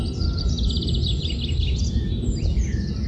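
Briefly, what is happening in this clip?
Several small songbirds singing in the background.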